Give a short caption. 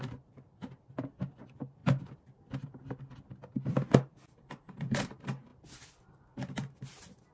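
Clear plastic refrigerator storage bins being handled: a string of irregular taps, knocks and thunks as fruit is set into them and the bins and their lids are moved about on a wooden countertop.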